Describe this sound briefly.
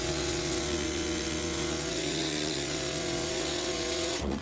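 Cordless reciprocating saw cutting through painted wood panel siding, its motor running steadily under load.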